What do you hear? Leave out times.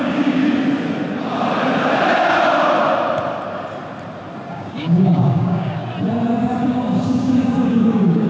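Football stadium crowd chanting and singing in swelling waves that rise and fade several times.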